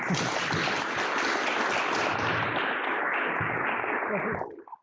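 Audience applauding, starting at once and dying away about four and a half seconds in.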